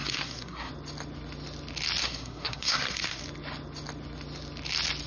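Crisp baked pizza crust crackling and crunching as it is torn apart by hand, in about four short bursts.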